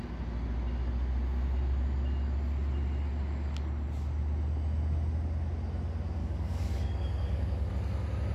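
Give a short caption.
Diesel-hauled commuter train of bilevel coaches moving along the platform, with a deep, steady locomotive engine hum and wheel rumble.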